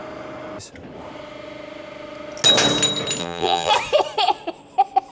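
Hydraulic press holding full pressure with a steady hum. About two seconds in, a sudden loud crack with high metallic ringing as the hardened steel bearing part under the ram gives way. Laughter follows.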